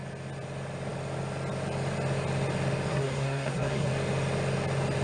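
Air compressor running with a steady low hum, getting a little louder over the first couple of seconds.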